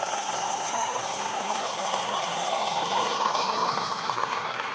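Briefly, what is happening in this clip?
Class 37 diesel sound from an ESU LokSound HiFi DCC sound decoder in a model locomotive: the English Electric V12 engine sound running.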